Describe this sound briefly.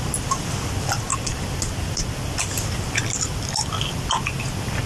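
Gum chewing with the mouth open.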